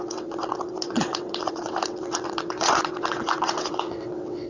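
Foil booster-pack wrapper crinkling and tearing as it is pulled open by hand, in faint irregular crackles that are loudest about three seconds in and die away near the end.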